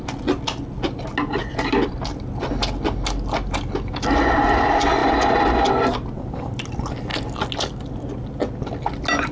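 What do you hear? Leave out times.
Wooden spoon clicking and scraping against a ceramic plate while scooping rice, in many sharp separate knocks.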